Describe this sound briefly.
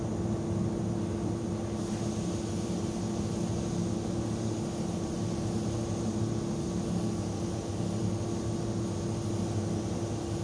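Spray booth ventilation running: a loud, steady machine drone with a constant hum.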